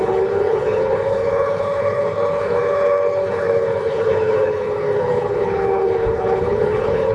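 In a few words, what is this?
civil defense siren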